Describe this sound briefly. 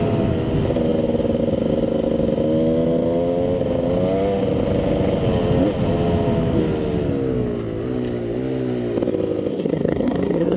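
Gas Gas 300 two-stroke dirt bike engine under way, its revs rising and falling again and again as the throttle is worked and the gears change, with a few short stretches held at steady revs.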